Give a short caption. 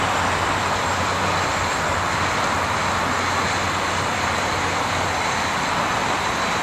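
Twin Suzuki outboard motors running at low speed as the aluminum boat moves off, a steady rumble.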